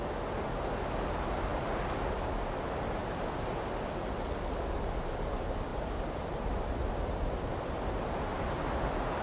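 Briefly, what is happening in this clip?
Wind buffeting the microphone on an exposed mountain ridge: a steady rushing noise with a low rumble.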